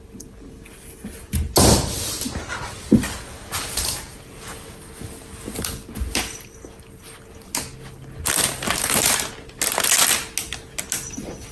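A sharp knock about one and a half seconds in, then several bursts of rustling and crinkling of packaging being handled, the strongest near the end.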